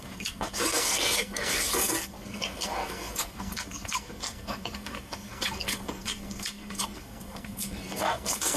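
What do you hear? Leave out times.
Close-up eating sounds of a person biting into and chewing a thick slab of braised pork belly: many sharp mouth clicks and smacks, with three longer, noisier stretches of biting and chewing, over a faint steady hum.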